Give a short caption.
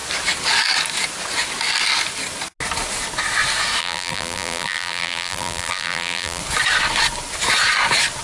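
A homemade hand auger, a steel auger bit turned by a wooden crossbar handle, boring into a log.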